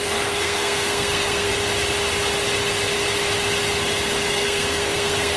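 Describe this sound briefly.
A machine running steadily: an even rushing noise with a constant mid-pitched hum.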